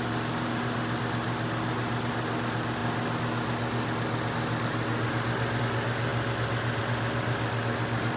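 A 1995 Toyota 4Runner's 3.0-litre V6 idling steadily on a newly fitted timing belt and water pump, with the timing set by the owner.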